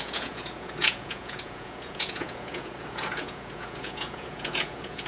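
Light plastic clicks and taps from a transforming robot action figure as a weapon accessory is handled and pegged into a storage point on its back, a handful of scattered clicks with the strongest near the start.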